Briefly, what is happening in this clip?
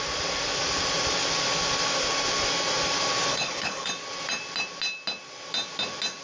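Hand hammer striking hot steel on an anvil while drawing the tines of an iron cooking fork to a point.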